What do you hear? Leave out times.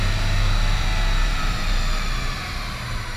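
Volkswagen MK6 Jetta TDI's 2.0-litre four-cylinder turbodiesel, DPF-deleted and with a cold air intake, making a full-throttle chassis-dyno pull.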